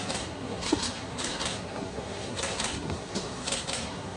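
Camera shutter firing in a quick series, each shot a sharp double click, about one a second.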